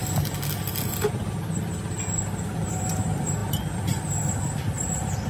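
Stick-welding arc crackling on the steel axle housing for about a second and a half, then stopping, over a steady low engine rumble.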